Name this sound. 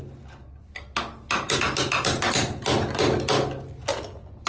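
screwdriver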